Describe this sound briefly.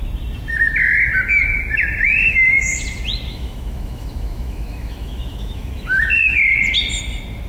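A songbird singing four separate short phrases of whistled notes, each ending in a quick high flourish, over a steady low background rumble.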